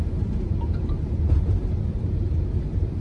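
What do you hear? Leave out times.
Steady low rumble of a vehicle driving along a snow-covered road, heard from inside the cabin: engine and tyre noise.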